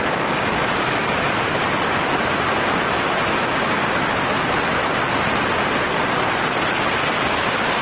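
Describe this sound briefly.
Engine-room noise of a running MAN B&W auxiliary diesel generator engine: a steady, even rush with no distinct beat or break.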